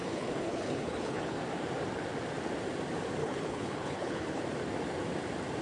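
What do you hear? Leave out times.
Mountain stream rushing over rocks close by: a steady, loud wash of water.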